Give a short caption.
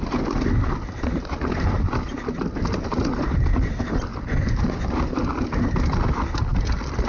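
Mountain bike riding fast down a rough dirt singletrack: a steady rush of tyres on loose dirt, broken by frequent irregular knocks, clunks and rattles from the bike as it hits bumps and roots.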